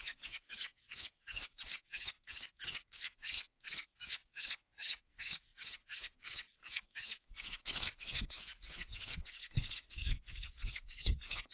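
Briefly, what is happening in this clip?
Thrush (zorzal) call used as a hunting lure.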